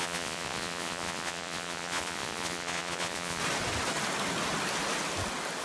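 Small waves breaking and washing in over shallow sandy water at the shoreline, a steady hiss of surf.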